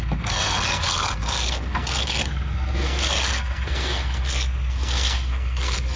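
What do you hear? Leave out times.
Steel brick trowel scraping mortar off a board and knocking against bricks as they are laid: many short scrapes and taps.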